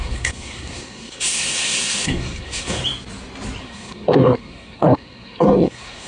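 A spray bottle of cleaner spritzed once, about one and a half seconds in, followed by rubbing and three short, loud bumps as items are picked up and set back down on a bathroom counter.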